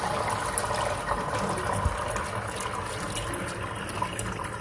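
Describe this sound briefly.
Pot of cooked meat and broth being strained through a couscoussier's perforated steamer basket.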